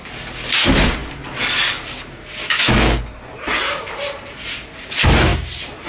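Three sudden whooshes of flame, roughly two seconds apart, from a homemade punch-activated flamethrower glove: a solenoid valve releases gas from a mini tank and a plasma arc lighter ignites it with each punch.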